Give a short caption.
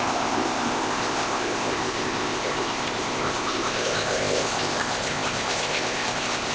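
Steady rushing of a mountain river's flowing water.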